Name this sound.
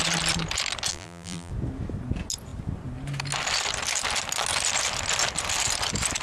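toy train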